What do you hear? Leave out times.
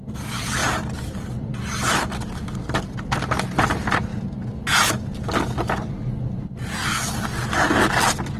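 A freshly sharpened folding knife slicing again and again through a hand-held sheet of lined paper, each cut a short scraping rasp.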